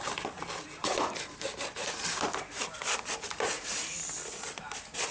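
A cardboard egg carton being nosed and pawed by a Welsh springer spaniel on a hard floor: scraping and crackling cardboard with many sharp knocks as it is shoved about.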